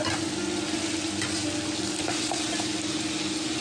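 Lamb stir-frying in a wok over a coal fire: steady sizzling, with the metal ladle scraping and clinking against the wok a few times, over a steady low hum.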